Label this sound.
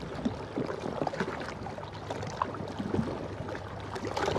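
sea waves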